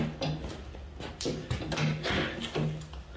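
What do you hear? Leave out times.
Blocks of wood knocking and clunking as they are stacked and set in place: a run of irregular sharp knocks.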